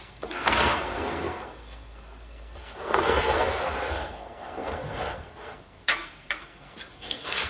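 Hard plastic headlight housing being handled and shifted on a wooden workbench: two rubbing, scraping passes of about a second each, then a few short clicks and knocks near the end.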